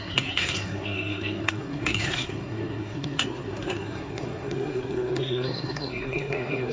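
A metal spoon clinking and scraping against a glass bowl of rice, a few short taps in the first couple of seconds. Faint bird chirps come later, over a faint steady hum that slowly rises in pitch.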